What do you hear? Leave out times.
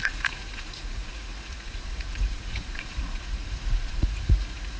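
Someone pushing on foot through wet woodland undergrowth: low rustling and soft knocks of branches and grass against clothing.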